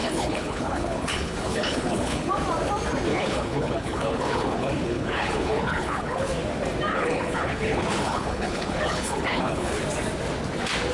Dubai International Airport (DXB) - Avari Dubai Hotel - Al Rigga Rd - Dubai - United Arab Emirates - DXB Outside Duty Free
I thought I'd capture the the ambience as I won't be hearing this place for a year.
D 64 - Dubai - United Arab Emirates, 30 December 2011